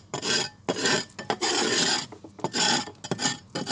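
Gritty red soil being scraped and rubbed by hand, a run of short, uneven rasping strokes.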